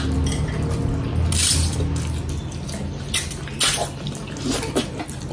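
Close-up eating sounds: wet chewing and mouth smacks with a few short, sharp clicks spread through, the sharpest about one and a half and three and a half seconds in.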